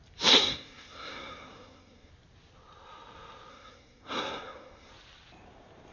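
A man's breathing: two sharp, noisy intakes of breath about four seconds apart, the first the louder, each followed by a softer breathy exhale.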